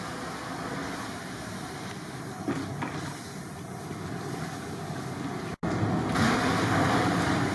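Steady hiss of a large cooking pot steaming over a wood fire. After a brief dropout, from about six seconds in, a louder rushing splash as a bucket of water is poured into the pot.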